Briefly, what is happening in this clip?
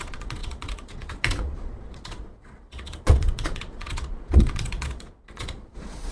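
Typing on a computer keyboard: irregular runs of key clicks.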